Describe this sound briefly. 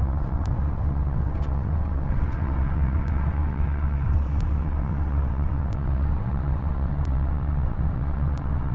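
Steady low rumble of a car on the move, road and engine noise.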